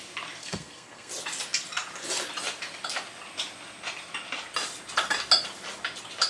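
Eating utensils clinking and tapping against bowls and plates during a meal: a scatter of small light clicks, thickest about four and a half to five and a half seconds in, with one dull knock about half a second in.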